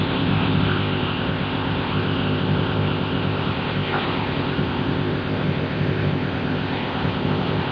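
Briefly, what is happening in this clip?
Kobelco hydraulic excavator's diesel engine running steadily with a constant low hum.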